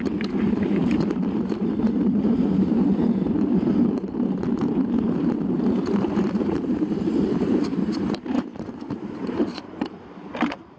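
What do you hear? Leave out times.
Mountain bike riding fast down a rough dirt singletrack, heard from a handlebar-mounted camera: a steady rumble of tyres and wind, with constant rattles and knocks as the bike jolts over the ground.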